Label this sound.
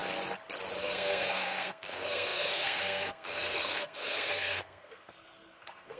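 power tool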